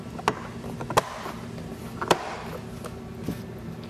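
Plastic door-trim clips on a BMW X1 door panel snapping into place as the trim is pressed home by hand: a few sharp clicks, the loudest a little past two seconds in.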